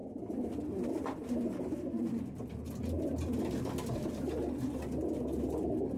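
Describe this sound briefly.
Racing pigeons cooing continuously in a loft, many birds overlapping.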